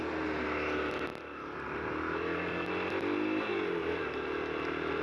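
Yamaha YBR Factor 125's single-cylinder engine pulling away and accelerating, its pitch rising and falling back twice, with a few sharp clicks. The engine is misfiring from water in the spark plug cable.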